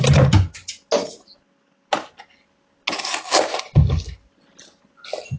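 A string of short clattering knocks and scrapes as crushed Oreo cookie is put into a glass, heard in broken bursts over a video call.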